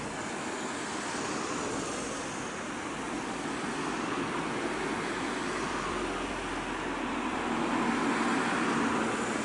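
Road traffic: cars and small vans driving past close by, a steady hiss of tyres and engines that swells as vehicles go past in the second half.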